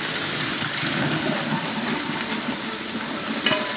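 Boiling water and gnocchi poured from a stainless steel stockpot into a metal colander in a steel sink: a steady rush and splash of water. A short metallic clink near the end.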